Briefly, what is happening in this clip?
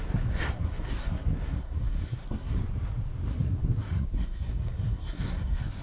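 Wind buffeting a body-worn camera microphone.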